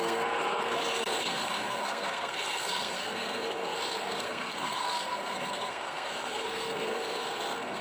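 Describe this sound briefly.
Steel turning chisel cutting into a teak blank spinning on a wood lathe: a continuous scraping, shaving noise over the hum of the lathe's electric motor.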